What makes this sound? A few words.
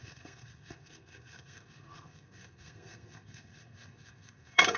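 paintbrush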